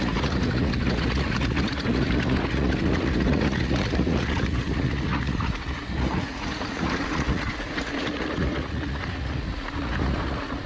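Mountain bike riding over a rocky, chunky dirt trail: tyres rolling and crunching over rocks, with the bike rattling over the bumps and wind buffeting the microphone.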